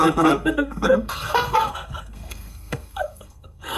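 A man and a woman laughing together in bursts, dying down after about two seconds.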